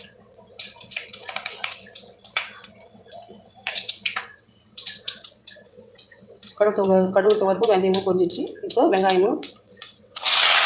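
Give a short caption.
Tempering seeds crackling in hot oil in an aluminium kadai, with scattered sharp pops.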